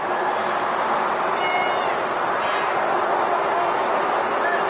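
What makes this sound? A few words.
bird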